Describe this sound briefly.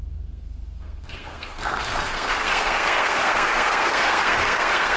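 Audience applauding in a concert hall after the last note of an orchestral piece.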